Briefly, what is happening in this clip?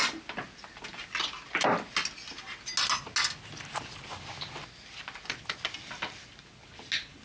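Scattered clinks and taps of a serving spoon against ceramic bowls and plates as mashed potatoes are scooped out.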